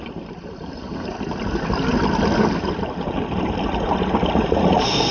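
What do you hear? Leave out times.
Scuba diver breathing through a regulator underwater.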